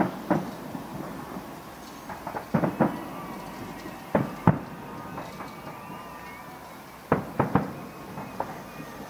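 Aerial fireworks shells bursting: sharp bangs in clusters of two or three a few seconds apart, each followed by a rumbling echo.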